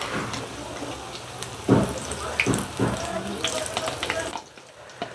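Mung dal vadas deep-frying in hot oil: a steady sizzle of bubbling oil, with a few sharp clicks in the middle, cutting off about four and a half seconds in.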